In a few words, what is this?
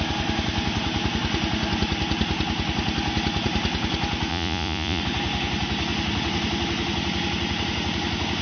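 sawmill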